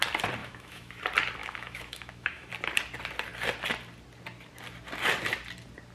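MRE oatmeal-cookie pouch being torn open and its plastic wrapper crinkling as the cookie is pulled out: irregular tearing and crinkling of packaging.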